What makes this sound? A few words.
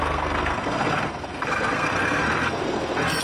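tractor engine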